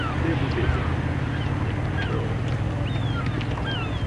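Seabirds calling: many short chirping calls, some rising and some falling, scattered throughout over a steady low rumble.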